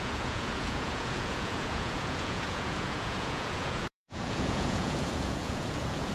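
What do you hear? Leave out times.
Waterfall rushing steadily, an even wash of falling water.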